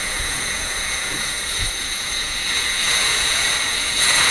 opening the valve of a steam cleaner. the smoothness of the escaping steam sounds fantastic. i really like the soothing quality of it. the sound is velvet and comforting but the steam is scalding and rough. in the second part of the recording the creaking sound of the tarnished thread of the valve.
Poznań, Poland, 26 January